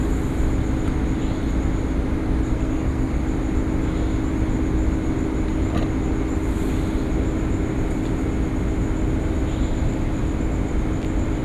全家超商-枋寮臨海店, Fangliao Township - At the junction
Late night on the street, Traffic sound, In front of the convenience store
Fangliao Township, Pingtung County, Taiwan